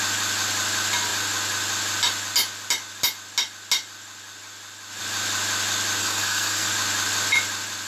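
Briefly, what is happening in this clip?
Belt grinder's electric motor humming steadily while a forged steel spear head is ground against the abrasive belt, a rough rasping hiss that eases off and comes back as the blade is lifted and pressed again.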